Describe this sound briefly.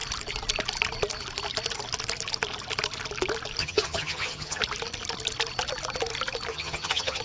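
Insects chirring steadily with a few short falling chirps.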